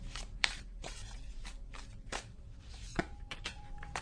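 A deck of tarot cards being shuffled by hand: a quick, irregular run of sharp card clicks and flicks.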